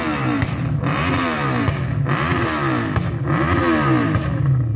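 Motorcycle engine being revved repeatedly, its pitch climbing and falling back about once a second. Near the end it settles to a steadier idle.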